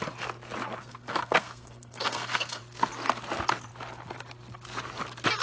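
Dog chewing and ripping at a cardboard toy box: irregular crunching, tearing and knocking of cardboard.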